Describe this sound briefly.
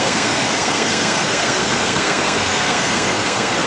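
Shallow mountain stream rushing steadily over rocks and small cascades.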